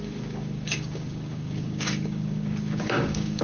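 Snow crab leg shells and a glass bowl of melted butter being handled on a foil-covered tray: a few scattered clicks and knocks, the two loudest a little after two and a half seconds in, over a steady low hum.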